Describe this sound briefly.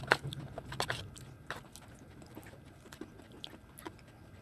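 Close-up eating sounds: a person biting into and chewing hard, brittle pieces, with irregular sharp cracks and crunches between softer stretches of chewing.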